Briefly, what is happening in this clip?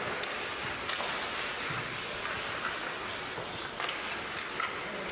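Ice hockey game in play: a steady rush of rink noise broken by several sharp clacks of sticks and puck.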